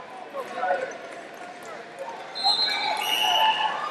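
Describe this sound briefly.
Background chatter of many voices echoing in a large sports hall.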